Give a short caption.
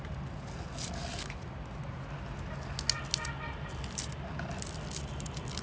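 Small knife peeling and slicing a red onion held in the hand: scattered crisp cutting and tearing clicks, with slices dropping into a steel karahi.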